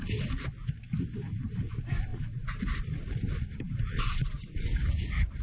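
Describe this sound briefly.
Heavy, panicked breathing and muffled voice sounds close to the microphone, with clothing and rope rubbing against it, as a shaken parasailer struggles for breath after being pulled from the sea.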